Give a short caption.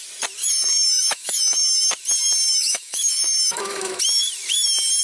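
Handheld electric plunge router running at high speed, a high-pitched whine that dips in pitch as the bit bites into the wooden board. The whine breaks off and resumes many times.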